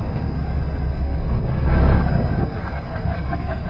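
Electric twin-shaft shredder running, its steel cutter discs turning with a steady, low mechanical rumble as they work on a plush toy.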